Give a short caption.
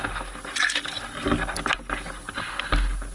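Dry leaf litter and cloth rustling and crackling close by.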